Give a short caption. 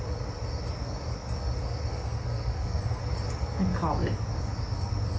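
Crickets chirping steadily, with a few sharp clicks and clinks of hand tools as the carburetor's mounting bolts are worked loose.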